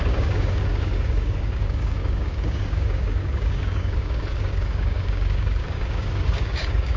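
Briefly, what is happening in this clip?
1968 International Harvester B275's 2.3-litre four-cylinder diesel engine running steadily under load, pulling a two-furrow trailed plough.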